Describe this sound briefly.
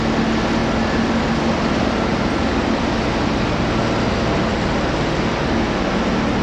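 Machinery of a scrap washing machine crushing and sorting line running: a loud, continuous industrial din with a steady low hum, unchanging throughout.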